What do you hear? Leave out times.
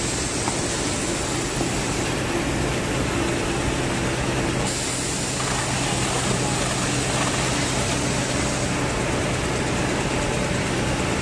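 Steady running noise of a jumbo-roll tissue production line's machinery, with a low steady hum underneath; the noise shifts abruptly a few times.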